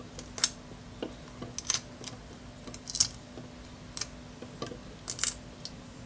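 Hard-boiled eggshells cracking and being peeled by hand, a dozen or so short, sharp, irregular clicks and crackles. Running tap water cuts off just after the start.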